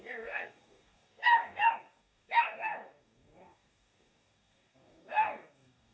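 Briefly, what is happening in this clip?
Lurcher-cross puppy barking: short, high-pitched yapping barks, some in quick pairs and some single, with pauses between and a couple of fainter yips.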